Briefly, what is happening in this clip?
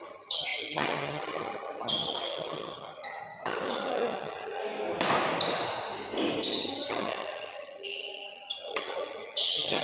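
Badminton rally.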